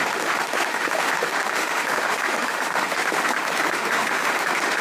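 A roomful of people applauding, a dense, steady clapping that keeps going without a break.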